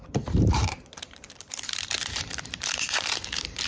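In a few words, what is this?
foil wrapper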